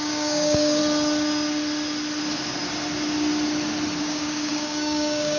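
CNC router spindle running at high speed and cutting a wood panel: a steady whine with a strong low tone over the hiss of the cut.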